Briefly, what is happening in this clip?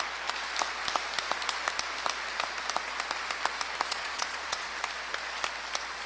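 A large audience applauding.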